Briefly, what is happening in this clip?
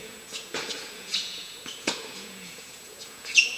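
Tennis rally on an indoor hard court.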